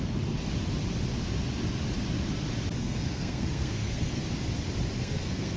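Steady rumbling wind noise on an outdoor microphone, heaviest in the low range, with no distinct sounds over it.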